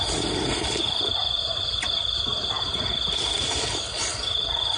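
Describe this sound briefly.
Night insects trilling steadily at one high pitch, with intermittent close-up chewing, tearing and crunching of roasted rat meat and bones.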